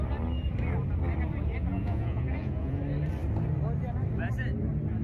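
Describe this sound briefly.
Chatter of many voices in a crowd, none standing out, over a steady low rumble.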